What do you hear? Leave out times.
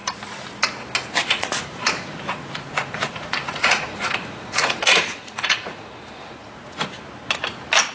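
Irregular clicks and light knocks of plastic rod-clamp parts and a bolt being fitted by hand onto a metal grade rod.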